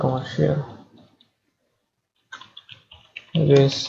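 Computer keyboard typing: a short run of key clicks about two and a half seconds in, between stretches of speech.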